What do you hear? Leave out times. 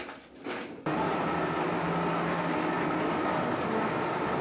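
Light clicks and knocks of hand work with a screwdriver on an electrical training panel.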